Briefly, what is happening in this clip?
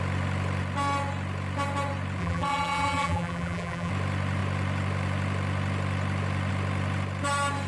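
Truck engine running steadily.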